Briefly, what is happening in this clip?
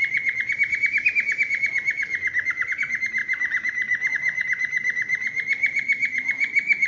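Cockatiel whistling a rapid, evenly pulsed trill at a steady high pitch.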